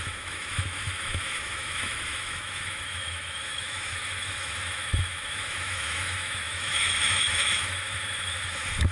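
Wind rushing over a GoPro action camera at skiing speed, mixed with the hiss of skis running on packed snow. Several low thumps break through, the two strongest about four and a half seconds in and near the end.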